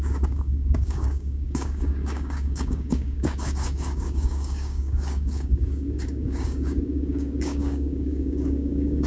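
Irregular crackling and crunching of snow over a steady low rumble. A rising rush of noise begins near the end.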